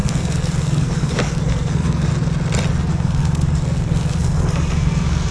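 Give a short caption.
A 6S DC10 FPV chase quadcopter's motors and propellers humming steadily, heard from its onboard camera.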